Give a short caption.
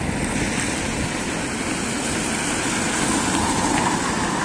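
Wind buffeting the microphone as a low, uneven rumble, over a steady outdoor hiss of street ambience.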